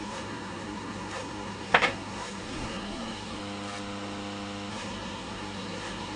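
Steady electrical mains hum with a brief tap about one and a half seconds in.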